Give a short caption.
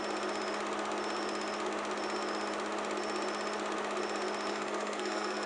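Home-movie film projector running: a steady motor hum with rapid mechanical clatter.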